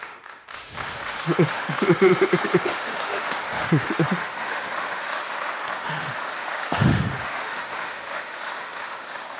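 Audience applauding. The clapping starts about a second in and keeps up steadily, with a few voices heard over it.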